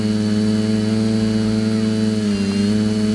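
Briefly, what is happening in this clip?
TBS Discovery quadcopter's electric motors and propellers whining steadily, heard from its onboard camera, the pitch wavering slightly with throttle.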